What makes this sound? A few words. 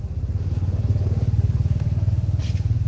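engine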